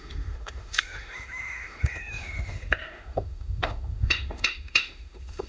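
A rooster crowing once, a long call starting about a second in that falls away at its end, with sharp knocks scattered through, more of them in the second half.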